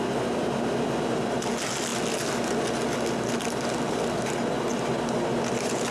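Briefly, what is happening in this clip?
Light metallic clicks and scrapes of piston rings shifting in their grooves as a freshly ringed small-block Chevy piston is turned by hand.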